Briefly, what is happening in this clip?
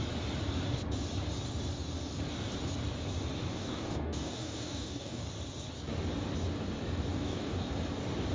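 Compressed-air paint spray gun hissing steadily as it coats a steel frame, over a steady low hum.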